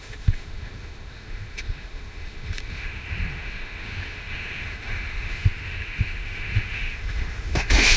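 Snowboard sliding through powder snow: a steady hiss of the base on the snow, louder from about three seconds in, over the low rumble of wind on the helmet-mounted camera, with a few faint knocks. Near the end a loud rush of sprayed snow as the board digs in.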